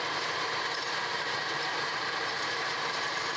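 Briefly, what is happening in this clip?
Single-phase 220 V cassava peeling machine running steadily.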